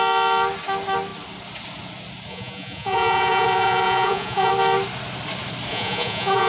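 Diesel locomotive's horn sounded in three groups as the train approaches at speed, each group a long blast followed by one or two short ones. Under the horn, the low rumble of the oncoming train grows louder.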